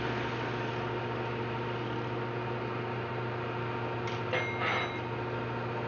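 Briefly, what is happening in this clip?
Metal lathe running steadily while its cutting tool skims the clutch face of a car flywheel, a scraping cut over the machine's hum as the flywheel is refaced.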